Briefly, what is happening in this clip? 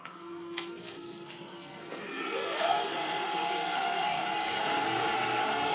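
Tormach PCNC 1100 CNC mill starting its program: a click.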